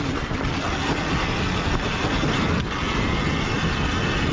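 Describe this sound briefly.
Sur-Ron Ultra Bee electric dirt bike ridden over a rough, rocky dirt track: steady wind rush on the bike-mounted camera mixed with tyre noise and rattling from the chassis. There is no engine sound, only the near-silent electric drive.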